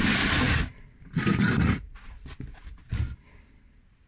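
Handling noise as the RC excavator undercarriage, a metal chassis plate on roller-chain tracks, is set onto a wooden block. A scraping slide lasts about a second, then a second rougher scrape with a knock, then a few light clicks.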